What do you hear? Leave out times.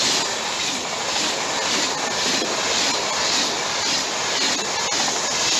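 TGV high-speed trainset passing close at speed.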